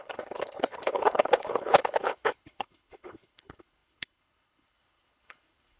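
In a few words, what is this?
plastic tray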